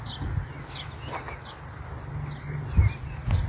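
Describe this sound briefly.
S-Bahn commuter train receding on the open line.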